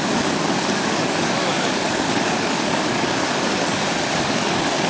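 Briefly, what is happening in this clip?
Ocean surf breaking and washing up the sand, a steady rushing noise.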